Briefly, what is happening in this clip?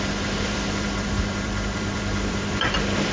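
Steady electrical hum and hiss.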